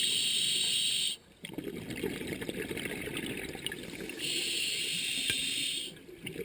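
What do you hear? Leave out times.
Scuba diver breathing through a regulator underwater.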